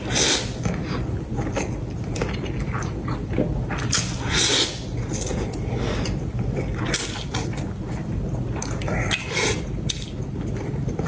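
A man slurping and chewing a mouthful of mixed noodles eaten with chopsticks. There are three longer slurps a few seconds apart, with shorter sucking and chewing sounds between them.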